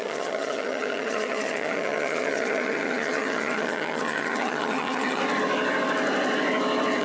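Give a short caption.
LGB G-scale F7 A model locomotive running with a freight train, its motors and gearing giving a steady whine with the wheels ticking on the track.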